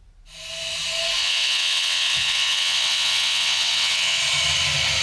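Hand-held angle grinder with a cutting disc switched on about half a second in, winding up to full speed over about a second and then running steadily.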